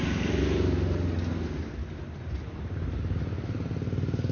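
Street traffic dominated by a small motor vehicle engine running close by, with a rapid low pulse. It is louder in the first second, eases off around two seconds in, and builds again near the end.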